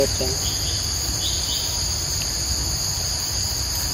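Steady high-pitched insect chorus over a low rumble, with a few faint chirps about a second in.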